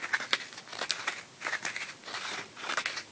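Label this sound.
dry cannabis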